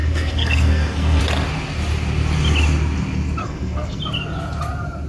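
Short high bird chirps, a few scattered notes, over a steady low rumble, with a single sharp click about one and a half seconds in.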